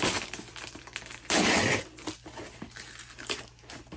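Packing tape being peeled and ripped off a cardboard shipping box, with crinkling of tape and cardboard, a loud rip about one and a half seconds in, and a couple of sharp snaps.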